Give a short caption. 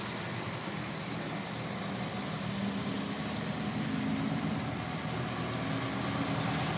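Heavy lorries' diesel engines running as the trucks pull slowly past, a steady low rumble with a few engine notes rising and falling, over tyre hiss on wet tarmac.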